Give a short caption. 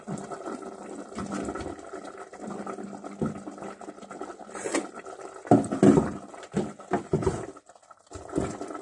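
Wooden spoon stirring and scooping in a steaming pot of simmering chicken adobo, with mouth sounds as the hot sauce is tasted: irregular small knocks and smacks.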